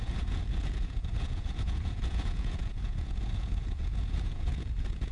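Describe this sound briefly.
A police motorcycle riding at motorway speed: a steady low rumble of wind rushing over the microphone, with the engine running underneath it.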